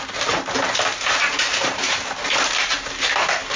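Inflated latex modelling balloons rubbing and squeaking against each other as they are handled and twisted together, a run of irregular squeaks and rubs.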